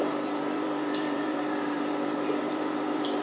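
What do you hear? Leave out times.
Aquarium filter running: a steady trickle and splash of water with a constant hum from the pump, and scattered small drips.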